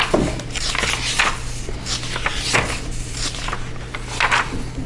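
Pages of a glossy magazine being flipped by hand: a string of papery swishes and rustles.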